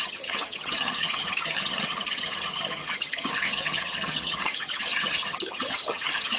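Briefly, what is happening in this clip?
A thin stream of water pouring from a pipe into a shallow concrete tank, splashing steadily on its tiled floor as the tank begins to fill.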